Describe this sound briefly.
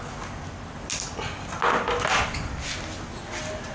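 Metal cage droppings tray handled on a tiled floor.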